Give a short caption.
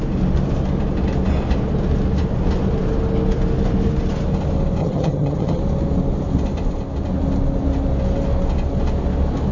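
Mercedes-Benz OH 1526 bus driving along the highway: engine drone and road rumble heard from inside the bus, the engine note rising and falling as its speed changes.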